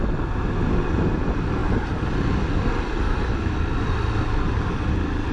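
Honda XRE300 single-cylinder motorcycle engine running steadily at low road speed in traffic, mixed with steady wind rush on the microphone.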